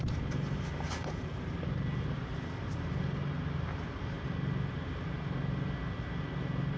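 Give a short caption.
Mother cat purring steadily while nursing her kittens, a low pulsing that swells with each breath.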